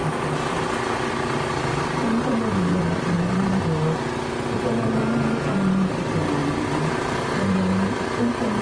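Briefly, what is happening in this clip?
Motor vehicle engine running at low speed, its pitch rising and falling as the vehicle creeps along.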